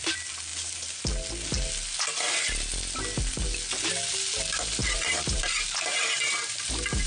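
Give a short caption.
Boiled beef and onions sizzling in a frying pan, stirred and scraped with a wooden spoon, with repeated clacks of the spoon against the pan.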